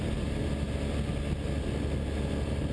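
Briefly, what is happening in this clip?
Triumph parallel-twin motorcycle engine running at road speed under a rider-mounted camera, with steady wind rush over the microphone.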